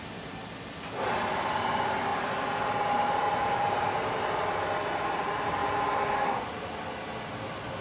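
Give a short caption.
Haas VF-7/40 vertical machining center running with a steady hum.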